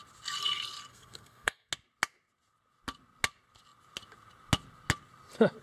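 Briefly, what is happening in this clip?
Gunk being scraped out of an electric boat motor's housing: four scraping strokes.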